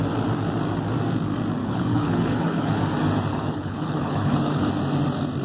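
A pack of racing go-karts running at speed, several small kart engines sounding together in a steady, layered drone.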